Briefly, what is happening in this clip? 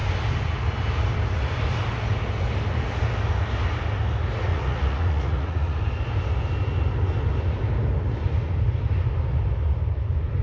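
Turbofan engines of an Embraer E-Jet regional airliner.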